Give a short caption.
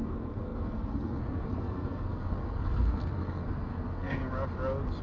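Dodge Ram's Cummins turbo-diesel engine, heard from inside the cab, pulling under hard throttle.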